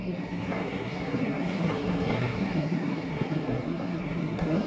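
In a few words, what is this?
train interior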